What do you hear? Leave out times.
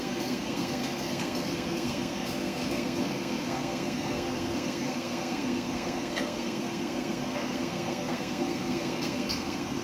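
Steady mechanical drone of a commercial kitchen's extraction hood and gas wok station, with occasional sharp metal clinks of a ladle on the wok.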